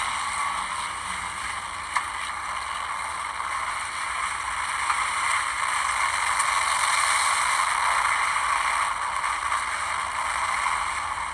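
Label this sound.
race cars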